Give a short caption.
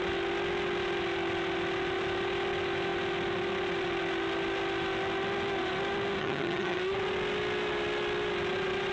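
A small motor running at a steady speed, one constant droning whine that wavers slightly in pitch a few times.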